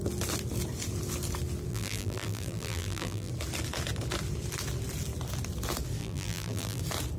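Bubble wrap crinkling and crackling as it is cut and peeled off a cardboard box, with many short crackles and two louder snaps a little past the middle.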